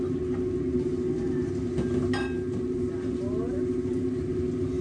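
A steady mechanical hum over food frying in a wok on a gas stove, with one sharp clank of the spatula against the wok a little over two seconds in.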